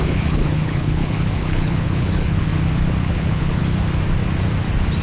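Outdoor ambience: a steady, high-pitched insect drone with a few faint, short bird chirps, over a low steady hum.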